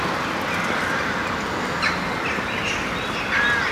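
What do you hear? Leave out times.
Outdoor bird sounds: crows cawing a few times over a steady background rush, with a small bird chirping high and repeatedly.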